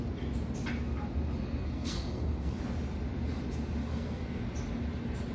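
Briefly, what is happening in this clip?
Computer-to-plate platesetter and plate-conveyor machinery running with a steady low hum. Short bursts of hiss break in now and then.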